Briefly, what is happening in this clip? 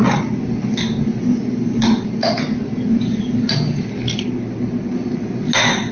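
A spoon scraping and clinking against a bowl in short, irregular strokes as a chunky mashed-chickpea mixture is stirred.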